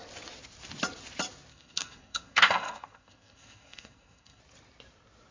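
Hand tool work on a CRT projection tube's housing: a screwdriver and small metal parts clicking and clinking as a screw and a small metal plate are worked loose. There are a few sharp separate clicks, a louder clatter about two seconds in, then only faint handling ticks.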